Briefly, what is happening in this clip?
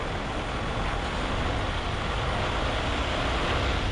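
Steady highway road noise from a moving vehicle, tyres on the road with other vehicles swishing past several times.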